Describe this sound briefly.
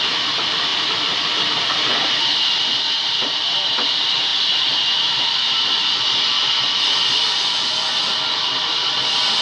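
Large vertical band saw cutting lengthwise through a rain tree log: a steady high hiss from the blade running through the wood.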